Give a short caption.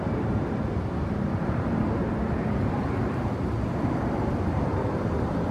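Steady low rumble of distant diesel freight locomotives approaching, under a hiss of city background noise.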